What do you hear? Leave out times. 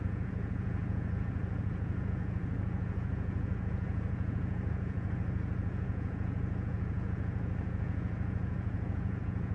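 Panasonic top-loading washing machine in its spin cycle, the tub spinning at high speed with a steady low hum.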